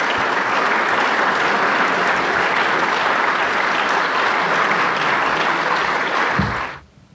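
Audience applauding steadily at the end of a talk, then cutting off suddenly about six and a half seconds in.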